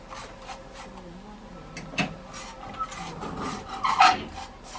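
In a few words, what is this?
pan stirring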